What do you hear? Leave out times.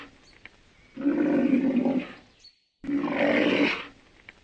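Loud animal calls: two long harsh blasts with a run of sharp clicks between them.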